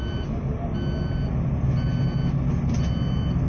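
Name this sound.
reversing alarm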